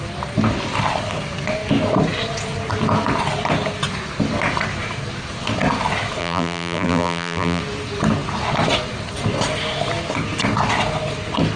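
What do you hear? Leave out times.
A spoon stirring thick, cooking sago-flour batter in a non-stick pot, with irregular sharp knocks and scrapes as the spoon hits the pot.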